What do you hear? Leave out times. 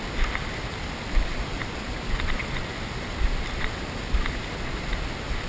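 Footsteps walking slowly through the dry stubble of a mown rapeseed field.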